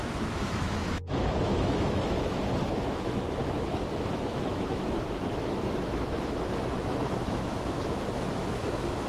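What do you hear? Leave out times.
Rushing water of a rocky mountain stream and small waterfall, a loud steady rush.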